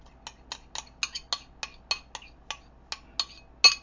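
A spoon scraping and clinking against a small glass bowl as diced onion is pushed out of it, a quick run of light clicks about five a second.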